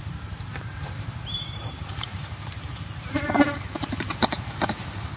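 A macaque gives a short, wavering call about three seconds in, with a few light clicks after it.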